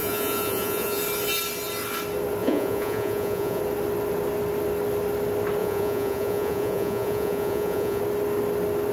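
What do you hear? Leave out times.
A 2.5-horsepower Laguna 14BX bandsaw runs with a steady hum while resawing plum wood.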